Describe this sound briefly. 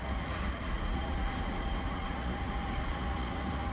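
Cabin running noise of a Nippori-Toneri Liner rubber-tyred guideway train moving slowly under a strong-wind speed restriction. A steady low rumble is joined by a constant mid-pitched whine.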